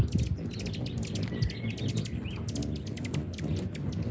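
Hummingbirds at feeders chipping: a quick scatter of sharp, high chip notes, joined about two seconds in by a thin, high steady whistle.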